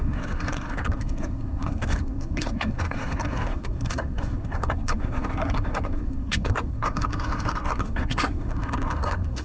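Hand screwdriver undoing the screws that hold a circuit board in a metal chassis: faint scratching of the bit in the screw heads, with scattered small clicks.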